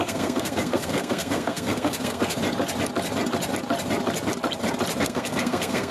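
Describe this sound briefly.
Old 18 HP diesel engine running steadily, with a rapid, even mechanical clatter.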